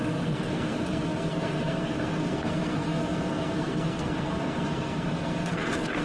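Steady mechanical hum of a commercial kitchen exhaust fan over a lit gas range. A couple of short metal clinks about five and a half seconds in.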